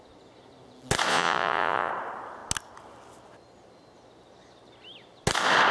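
Two shots from a North American Arms mini revolver in .22LR, firing CCI Mini-Mag rounds: sharp cracks about half a second in and near the end, each trailing off into a long fading echo. A light double click between them is the single-action hammer being cocked for the next shot.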